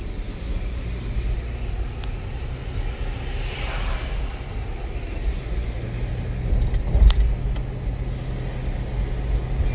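Steady low rumble of a car's engine and tyres heard from inside the cabin while driving, with a brief hiss swelling about three and a half seconds in. A short knock about seven seconds in is the loudest moment.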